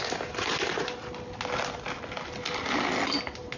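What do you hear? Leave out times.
Small plastic bag crinkling and rustling as it is handled, in irregular bursts.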